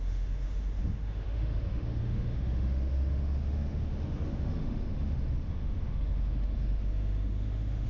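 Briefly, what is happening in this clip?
Steady low engine drone and tyre hiss heard from inside the cab of a moving vehicle on a wet road.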